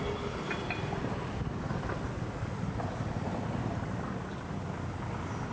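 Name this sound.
car traffic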